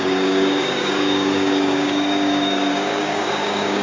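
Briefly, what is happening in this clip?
Shark Powered Lift Away NV681UKT upright vacuum cleaner switched on and run over carpet at full suction. It starts suddenly and comes up to speed.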